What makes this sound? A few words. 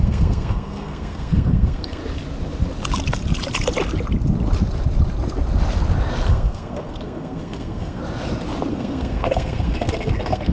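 wind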